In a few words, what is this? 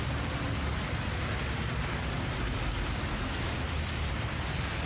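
rain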